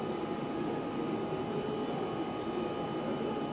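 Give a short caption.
Colliery winding engine (shaft hoist) running: a steady mechanical roar with several high, steady whining tones.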